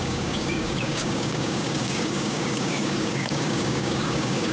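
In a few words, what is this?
boat engine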